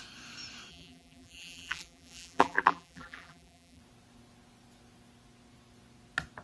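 Fingers handling a plastic slime tub: a quick cluster of three or four light clicks and taps on the plastic about three seconds in, and another pair of clicks near the end. Otherwise near quiet, with a soft hiss fading in the first second.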